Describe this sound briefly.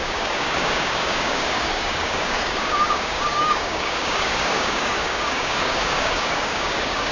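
Ocean surf washing in.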